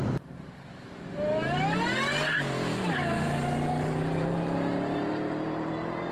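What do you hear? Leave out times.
Supercharged 4.6-litre V8 of a 2003–2004 SVT Cobra pulling hard in several short clips, the later ones with an Eaton roots blower: engine note and supercharger whine climb in pitch and fall back at each gear change.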